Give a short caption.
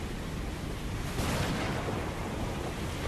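Thunderstorm: a constant hiss of heavy rain over a low rumble of thunder.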